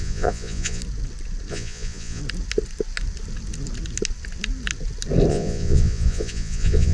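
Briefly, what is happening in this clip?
Underwater sound on a coral reef: a dense, continuous crackle of snapping shrimp over a low rumble, with a few louder muffled surges of water and breath.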